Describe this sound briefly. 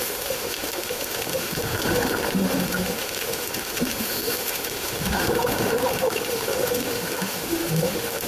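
Scuba diver breathing through a regulator underwater: a faint hissing inhale.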